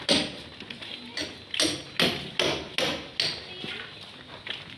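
A run of sharp, bright knocks, about two or three a second, stopping about three and a half seconds in.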